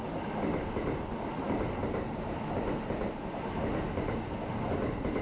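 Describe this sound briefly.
Kintetsu 21000 series Urban Liner Plus limited express passing through the station at speed without stopping, its wheels clattering rapidly over the rail joints.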